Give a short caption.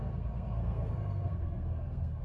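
Bus engine and road noise heard from inside the passenger saloon as the bus drives along.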